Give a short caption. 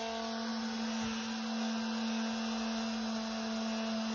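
Electric random orbital sander with 60-grit paper running steadily with a constant hum, sanding the cut edge of a rubber pool table cushion to smooth out knife marks.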